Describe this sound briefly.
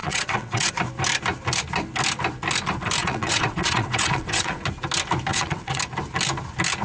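Metal hand tool worked in a steady rhythm on the car's rear suspension.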